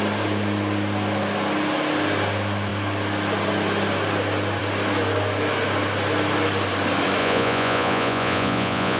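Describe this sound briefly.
Diesel engine of a Class 142 Pacer railcar running with a steady low drone that shifts slightly in pitch.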